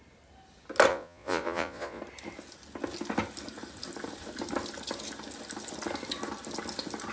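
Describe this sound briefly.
Sticky wet slime being stirred in a plastic cup by a toy slime-maker's hand-cranked mixer, a continuous squelching churn.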